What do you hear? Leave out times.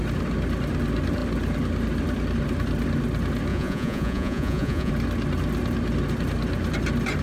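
Engine of a water-well boring rig running steadily, driving the rig through V-belts, with an even low hum.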